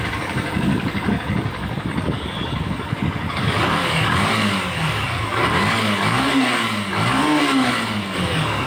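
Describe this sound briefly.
Yamaha FZ V2's 149 cc air-cooled single-cylinder fuel-injected engine running steadily, blipped up and down on the throttle.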